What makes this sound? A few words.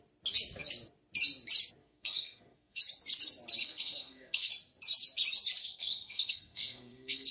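hanging parrot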